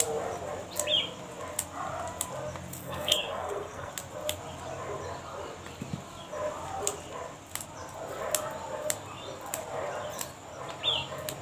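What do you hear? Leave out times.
Water spinach (kangkung) stems being snapped by hand, crisp sharp snaps at irregular intervals.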